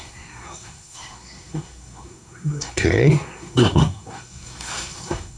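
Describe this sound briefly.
A small hand tool clicking and scraping over a gel printing plate as thick titanium white acrylic is spread thin and even.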